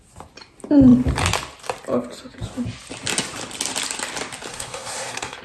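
Snack wrapper crinkling as it is torn open and handled, a dense run of crackles from about one and a half seconds in until near the end, after a brief vocal sound about half a second in.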